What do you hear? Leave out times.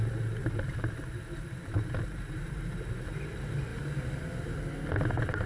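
A car driving along, heard from a camera on the outside of the car: wind buffets the microphone over the low drone of engine and tyres.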